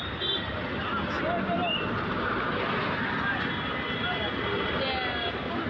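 Busy road traffic: engines of buses, trucks and motorcycles running and passing close by, with people's voices over it, loudest in the first half-second. A thin steady high tone sounds over the traffic in the last couple of seconds.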